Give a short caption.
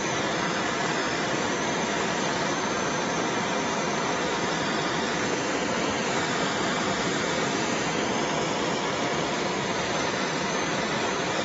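Small handheld gas torch burning with a faint, steady hiss as its flame heats the old vinyl dip-coated grips on a pair of pliers to soften them.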